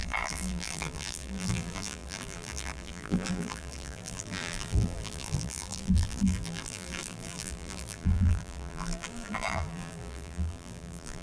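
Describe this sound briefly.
A small dog crunching and chewing pieces of cabbage close to the microphone, in a run of crisp bites.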